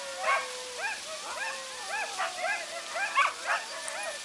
Sled dogs along the Dranse River 1945 Liddes, Suisse - Sled dogs ready to go
Recording near a little river over the bridge. Approx 10 dogs ready to tow a sleg. Its cold and the snow is on the pine and the flor. We can hear the small river.
Recording with zoom H1n and proced.